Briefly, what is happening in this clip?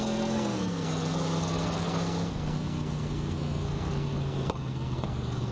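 Hot rod engine heard from inside the cabin on a drag-strip pass.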